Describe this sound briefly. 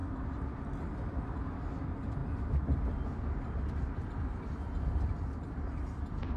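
Steady low road-and-engine rumble of a moving car, heard from inside the cabin.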